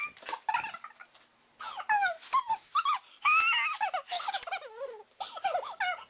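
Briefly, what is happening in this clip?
A child's voice imitating horse whinnies and squeals.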